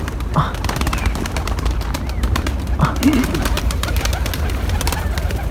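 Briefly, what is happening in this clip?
Domestic pigeons cooing faintly over quiet outdoor ambience.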